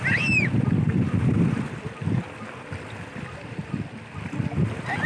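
Low, gusty rumble of wind buffeting the microphone, with two short high squeals from a small child, one just after the start and a rising one near the end.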